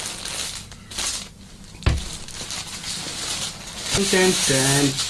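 Clear plastic polybag crinkling and rustling as a backpack is pulled out of it, with a few short voiced sounds near the end.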